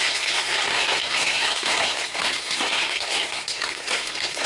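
Plastic bag crinkling and crushed cornflakes crunching as chicken pieces are worked around inside it to coat them, over the crackling sizzle of cornflake-coated chicken nuggets frying in a pan of oil.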